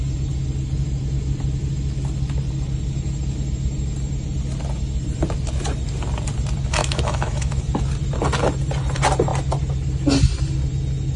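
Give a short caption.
A steady low mechanical hum and rumble, like a running motor or appliance.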